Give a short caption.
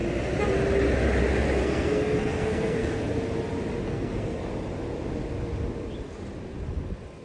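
City street traffic with a steady rumble.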